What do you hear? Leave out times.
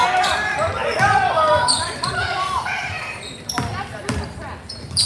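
A basketball bouncing on a gym's hardwood floor during play, amid shouted voices from players, coaches and spectators, echoing in a large gymnasium.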